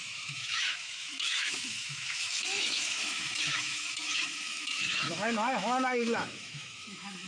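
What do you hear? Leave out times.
Pieces of duck meat frying in a black wok, sizzling steadily while being stirred and scraped in repeated short strokes.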